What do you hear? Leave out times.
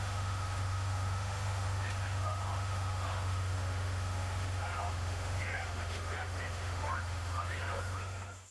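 Steady low drone of a vehicle's running engine heard from inside the cab.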